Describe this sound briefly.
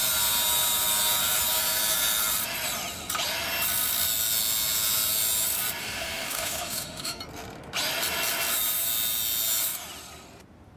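Electric angle grinder with an abrasive disc grinding a steel bar, the motor whining steadily under load. The sound eases off and comes back a few times as the pressure changes.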